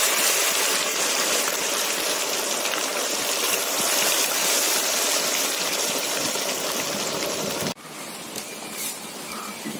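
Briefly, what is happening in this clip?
Banana stem pakodas deep-frying in a kadai of hot oil.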